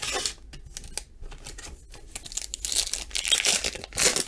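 Foil wrapper of a 2019 Donruss Optic baseball hobby pack being crinkled and torn open by hand. It crinkles about half a second in and rustles more heavily later, and the loudest, sharpest rip comes near the end.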